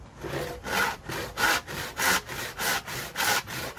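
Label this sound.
hand saw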